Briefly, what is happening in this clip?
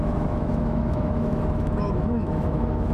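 Steady engine and road drone inside a BMW M2's cabin while it cruises at highway speed, with a low rumble and a few held engine tones that shift slightly in pitch.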